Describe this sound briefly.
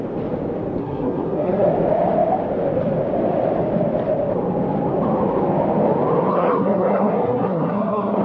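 Snowstorm wind blowing in gusts, with a wavering, rising-and-falling howl.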